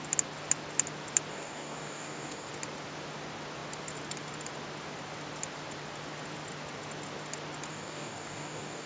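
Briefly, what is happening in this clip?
Sparse light metallic clicks and taps of hands and small tools working on the rocker gear atop a Fiat 500 engine's cylinder head.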